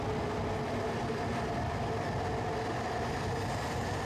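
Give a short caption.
E956 ALFA-X Shinkansen test train rolling along a station platform track: a steady rumble of wheels and running gear with a motor whine that slowly rises in pitch.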